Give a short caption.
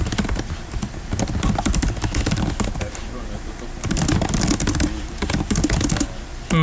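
Typing on a computer keyboard: quick, irregular key clicks.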